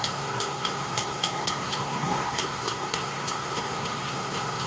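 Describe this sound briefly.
Steady hiss of flow and flame at a Rolls-Royce burner on a combustion test rig, with the spark igniter snapping in quick irregular runs of sharp clicks during ignition.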